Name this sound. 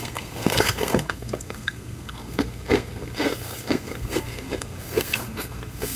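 chewing crackers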